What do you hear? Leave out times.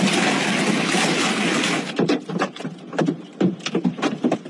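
Heavy hail falling.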